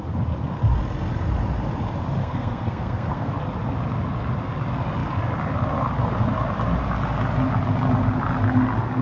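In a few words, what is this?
traffic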